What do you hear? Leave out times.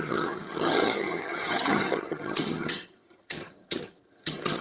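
Two Beyblade Burst spinning tops battling in a clear plastic stadium: rapid clicking and clattering as they strike each other and the stadium wall.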